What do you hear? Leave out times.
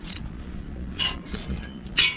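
Steel bolts, nuts and frame pieces of a Haul-Master trailer dolly being handled and unbolted by hand.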